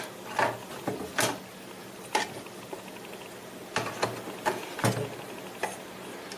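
Irregular clicks and knocks of hard plastic being handled: an instrument cluster housing shifted on a workbench and a round gauge pushed into its speedometer opening.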